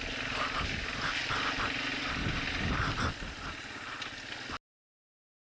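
1989 Yamaha Moto-4 250 ATV's engine running at low speed as the quad rolls to a stop, with a sharp knock a little over three seconds in. The sound cuts off abruptly about five seconds in.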